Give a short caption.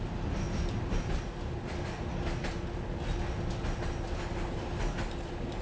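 Tatra T4D tram with B4D trailer running along the track, heard from inside the car: a steady rumble of wheels on rail with a constant hum and scattered clicks and knocks.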